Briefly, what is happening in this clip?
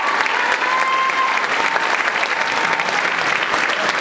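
Audience applauding steadily.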